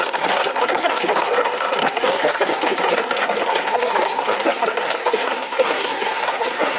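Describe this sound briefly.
Pedal-powered ice shaver running steadily, its bicycle chain driving the cutting drum as it shaves ice, with a continuous rapid rattling whir.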